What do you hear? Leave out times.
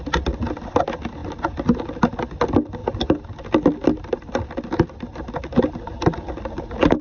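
Floodwater splashing and sloshing in a street gutter as debris is pulled out of a blocked drain grate by hand, with rain pattering on the water: a dense, irregular run of splashes and small knocks.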